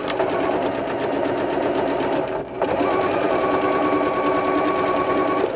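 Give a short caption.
Janome sewing machine running a basting stitch through layered fabric.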